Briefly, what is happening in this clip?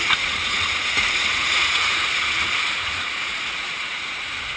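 Whitewater rapids rushing around a kayak, swelling and easing as the boat moves through the drops, with a few sharp knocks along the way.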